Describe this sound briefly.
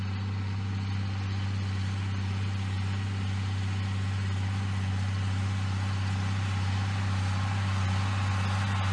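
John Deere 4250 tractor's six-cylinder turbo diesel running at a steady working speed while it pulls a chain harrow across grass. It gives a constant low hum that grows gradually louder as the tractor comes closer.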